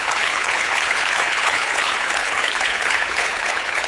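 Audience applauding steadily, many people clapping at once.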